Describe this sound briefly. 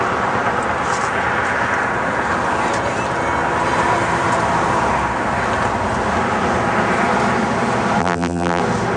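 Steady road-traffic noise, a continuous even rumble of vehicles, with indistinct voices mixed in.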